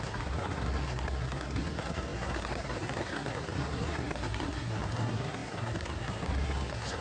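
Steady rain falling on wet pavement, with many small drop ticks and a low rumble underneath.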